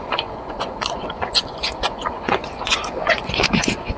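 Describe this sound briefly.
Close-miked eating of a chicken curry and rice meal: irregular wet mouth clicks, biting and chewing.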